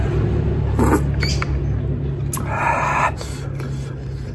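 Mouth sounds of someone eating the last spoonful of instant noodles: chewing with a few wet clicks and smacks, and a short breathy noise about three seconds in.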